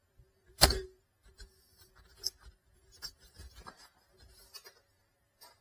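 Handling noise on a crashed FPV drone's camera as it is picked up and moved: one loud knock about half a second in, then scattered light clicks, bumps and rubbing, with a faint steady tone underneath.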